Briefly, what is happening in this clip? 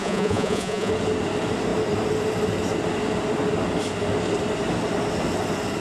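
Keikyu electric train running out along the platform and away: wheels clattering over rail joints and points, with a steady hum from the train.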